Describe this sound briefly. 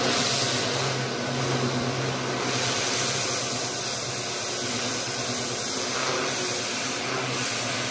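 Pressure washer running: a steady motor hum under the hiss of the water jet blasting muck off a shed floor.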